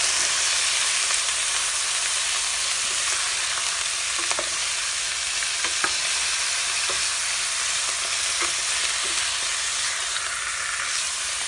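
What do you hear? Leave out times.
Raw chicken pieces sizzling loudly in hot oil with sautéed garlic and onion in a nonstick pan, easing slightly over time. A spatula scrapes and taps against the pan now and then as the chicken is stirred.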